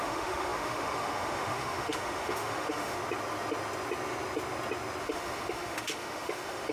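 Inside the cab of a moving MAN TGX truck: steady engine and road noise, and from about two seconds in the turn-signal indicator ticking, about two and a half ticks a second. One sharper click comes near the end.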